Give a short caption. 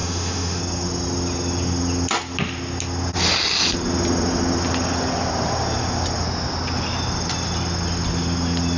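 Compound bow shot.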